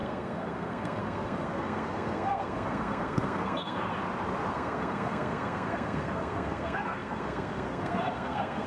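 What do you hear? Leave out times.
Outdoor mini-football match sound.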